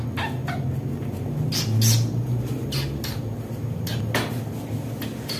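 Wax crayon scribbling on paper: a run of short, irregular scratchy strokes, a few of them gliding down in pitch like a brief squeak, over a steady low hum.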